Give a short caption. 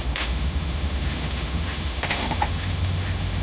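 Metal kebab skewers clicking and scraping as they are lifted off the grill and laid across a platter, with a few sharp clinks.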